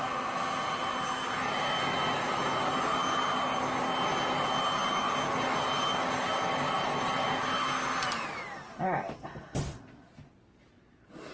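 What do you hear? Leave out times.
Electric heat gun blowing steadily, its fan giving a steady whine.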